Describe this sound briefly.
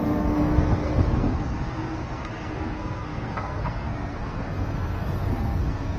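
Steady city traffic noise heard from a moving bicycle: a continuous rumble of cars and other vehicles.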